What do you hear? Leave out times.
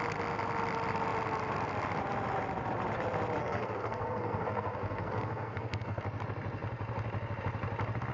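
Kawasaki 454 LTD's parallel-twin engine running steadily while the bike is ridden, under a haze of wind and road noise.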